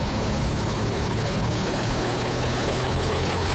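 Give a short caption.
Twin-turbo Ford Windsor 347 V8 of a Mazda FD RX7 race car under acceleration, with mufflers fitted, heard loud from inside the car.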